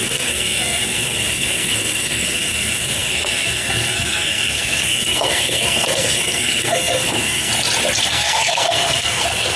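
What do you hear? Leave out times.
Bathroom sink tap running steadily.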